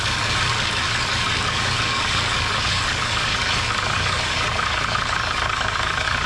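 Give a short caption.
A freshly swapped Mercedes five-cylinder common-rail diesel (OM612 block with an OM647 head) on its first start.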